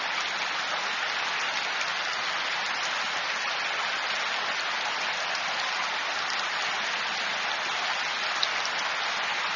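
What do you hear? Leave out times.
Steady rain falling: an even hiss, with a few sharper drop ticks now and then.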